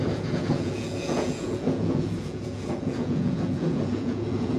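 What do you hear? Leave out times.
Passenger train running along the line, the rolling noise of the coaches broken by a steady clickety-clack of wheels over the rail joints.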